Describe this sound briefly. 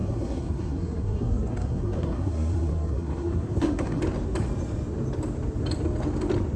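Wheelchair rolling along a paved sidewalk: a steady low rumble of wheels on pavement.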